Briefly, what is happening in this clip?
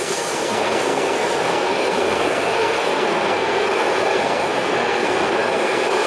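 Container freight train hauled by a CargoNet CE 119 TRAXX electric locomotive passing close by.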